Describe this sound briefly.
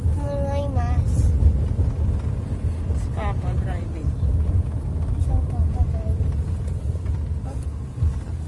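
Steady low road rumble of a moving car heard inside the cabin, with a few short high-pitched voice sounds from a child over it.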